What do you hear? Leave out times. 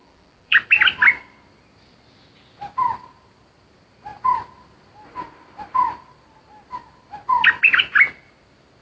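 Bulbul calling.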